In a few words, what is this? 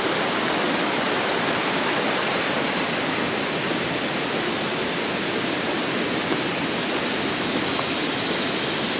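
river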